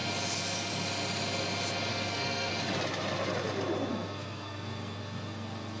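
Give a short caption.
Metal lathe running with emery tape being held against a small handle spinning in its collet chuck.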